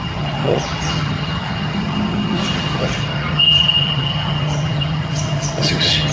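Birds chirping in short scattered calls over a low steady hum. About three and a half seconds in comes a single sharp clink with a brief ringing tone.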